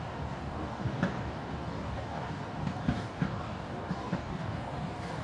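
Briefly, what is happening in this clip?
Ride inside a Mercedes-Benz Citaro O530G articulated city bus on the move: a steady rumble of engine and road, with irregular knocks and rattles from the body.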